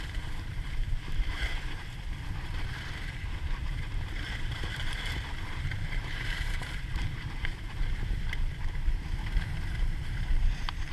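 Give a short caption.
Wind rumbling over the microphone of a camera worn by a moving skier.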